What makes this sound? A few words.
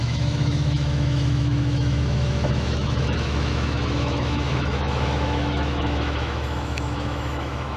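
train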